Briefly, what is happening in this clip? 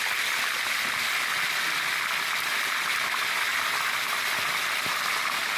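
Raw chicken leg pieces deep-frying in hot oil in a wok, a steady, dense sizzle with fine crackle, the oil bubbling hard around the freshly added meat.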